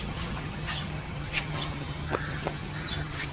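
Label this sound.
ambience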